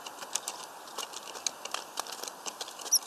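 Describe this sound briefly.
Small birds, a blue tit and great tits, pecking at a mesh feeder and clambering on its perches: a continuous run of quick, irregular taps and scratches.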